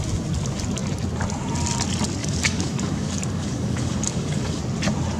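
Wind rumbling on the microphone over outdoor ambience, with scattered short clicks and rustles.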